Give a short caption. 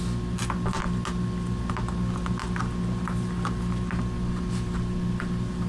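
Irregular light clicks and ticks of hands working braided Dyneema line tight around a marker pen, over a steady hum.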